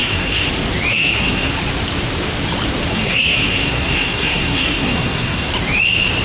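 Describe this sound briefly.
Wood ducks calling.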